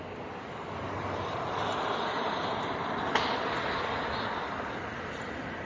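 City street traffic noise that swells over a few seconds as a vehicle passes, then eases off, with one sharp click about three seconds in.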